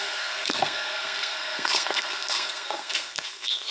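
Scattered sharp clicks and light knocks of metal parts and tools being handled at a workbench, the loudest near the end, followed by a short hiss.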